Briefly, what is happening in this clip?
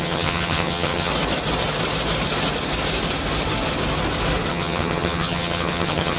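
Diesel switcher locomotive engine running steadily: a constant low drone that holds the same pitch throughout, the sound of the HO scale number 5 switcher pulling freight cars.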